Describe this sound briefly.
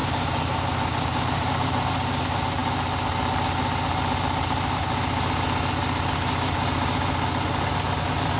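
Drag-race car engine idling loudly and steadily.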